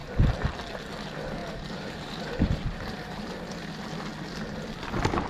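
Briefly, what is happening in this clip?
Mountain bike rolling through wet mud.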